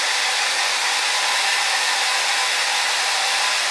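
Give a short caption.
A sharp click.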